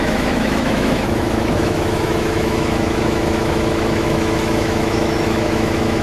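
Volvo truck's diesel engine idling steadily.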